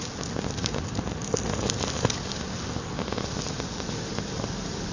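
Small flame burning on a bundle of wooden matches wrapped in a black coating: a steady hiss with scattered small pops and crackles.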